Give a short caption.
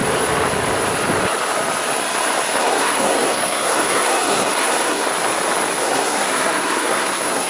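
CH-53K King Stallion heavy-lift helicopter running on the ground: a steady, high-pitched whine from its turboshaft engines over a loud, even rush of engine and airflow noise.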